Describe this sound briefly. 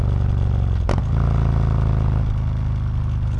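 Harley-Davidson Street Glide Special's Milwaukee-Eight V-twin running through Reinhart DBX45 exhaust while riding at a steady cruise.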